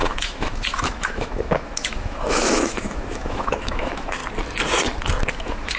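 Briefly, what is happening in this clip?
Close-miked eating of spicy sauce-coated grilled meat skewers: wet, crackly chewing and mouth clicks.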